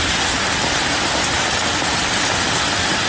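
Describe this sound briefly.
Heavy monsoon rain falling steadily: a dense, even hiss of rain on a wet road and roofs.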